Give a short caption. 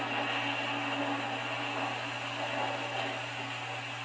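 Film soundtrack playing through the Ace LED TV's built-in speakers, heard in the room over a steady low hum.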